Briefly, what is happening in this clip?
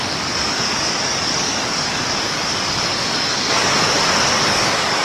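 Steady rush of a stream running over rocks, with a constant high whine over it.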